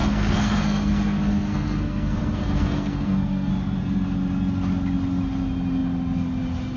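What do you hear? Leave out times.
KMB bus under way: engine and driveline hum with a steady tone that drifts slowly up and down in pitch, over road rumble.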